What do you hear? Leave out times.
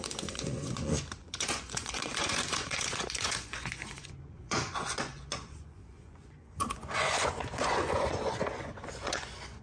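Plastic packaging crinkling and tearing: a foil parts bag is torn open and clear plastic bags of small parts are handled. The crackling comes in several stretches with brief pauses between them.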